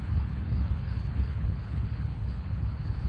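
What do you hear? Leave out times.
Insects, crickets by their sound, chirping steadily in a high, even chorus.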